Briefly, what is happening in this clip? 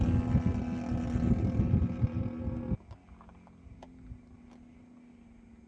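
Engine and propeller of a 30% scale Pilot-RC Extra 260 model aerobatic plane, heard faint and steady at a distance.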